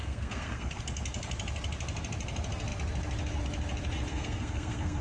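Small wooden fishing boat's engine running steadily with a low drone and a fast ticking clatter over it, as the boat comes alongside; a steady hum joins in about three seconds in.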